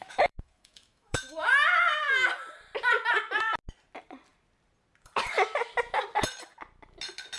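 Children laughing in several high-pitched bursts, broken by a few sharp clinks.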